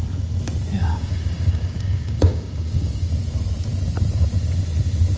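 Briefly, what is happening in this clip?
Wood fire burning, with scattered sharp crackles and pops over a steady low rumble.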